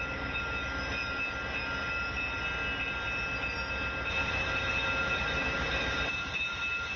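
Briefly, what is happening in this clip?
VIA Rail GE P42DC diesel locomotive and its coaches rolling into a station stop, the engine running under a steady high brake and wheel squeal as the train slows.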